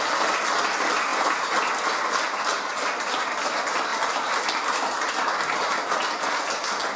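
Small crowd applauding, many hands clapping at once.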